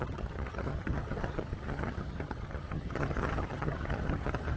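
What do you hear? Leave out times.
Steady rain falling on a wet street.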